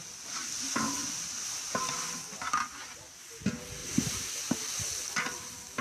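Yellow spice paste sizzling steadily in hot oil in a large metal wok, while a metal spatula scrapes and stirs it across the wok's surface in repeated strokes, some with a brief metallic ring.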